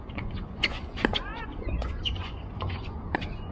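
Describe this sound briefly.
Pickleball paddles hitting a plastic ball in a doubles rally of soft shots at the net.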